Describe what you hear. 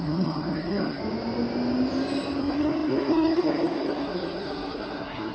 Soundscapes > Urban
tram moving near station
rail, tram, tramway